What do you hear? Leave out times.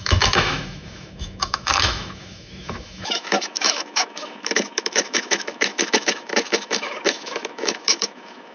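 Crofton chef's knife chopping carrot and onion on a plastic cutting board: sharp knocks of the blade through the vegetable onto the board, sometimes in quick rapid runs, sometimes as slower single cuts.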